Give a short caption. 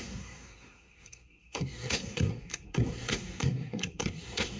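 Cordless framing nail gun firing nails into the lumber of a wooden frame.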